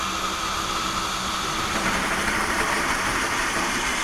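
Electric drill running steadily as its bit cuts a hole through a galvanized steel drip pan. About one and a half seconds in, the sound grows a little louder and brighter.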